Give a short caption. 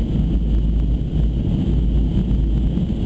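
Steady, deep cabin roar of a Boeing 737-200 Advanced: its Pratt & Whitney JT8D turbofan engines and rushing air, heard from inside the passenger cabin.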